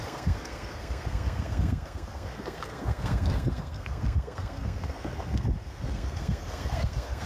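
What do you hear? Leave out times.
Wind buffeting the microphone in irregular low rumbling gusts, over shallow seawater sloshing and splashing around people wading and hauling a fishing net.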